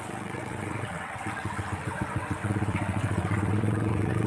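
An engine running with an even low pulsing that grows louder from about a second in.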